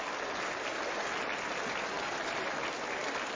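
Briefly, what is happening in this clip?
A large seated audience of students and staff applauding steadily, many hands clapping at once, for an award presentation.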